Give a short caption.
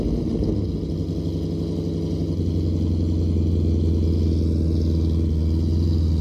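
Pontiac G8 with a new exhaust.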